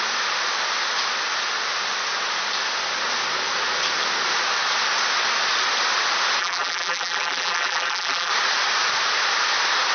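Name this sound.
rain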